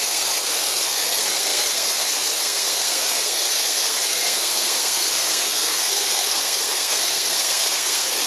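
Water pouring over the ledge of an artificial waterfall and splashing into the pool below: a steady, even rush of falling water.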